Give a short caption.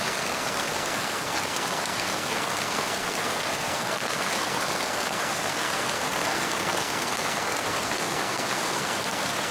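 Steady rain falling on a wet tiled porch floor, the drops splashing on the tiles.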